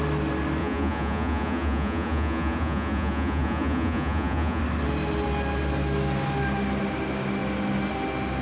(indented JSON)
{
  "title": "Antoniusschacht, Zürich, Schweiz - Tunnelbau S-Bahn",
  "date": "1987-05-12 14:33:00",
  "latitude": "47.37",
  "longitude": "8.56",
  "altitude": "430",
  "timezone": "Europe/Zurich"
}